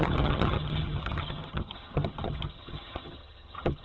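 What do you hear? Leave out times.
Loud, distorted rumble of vehicle and wind noise on the microphone.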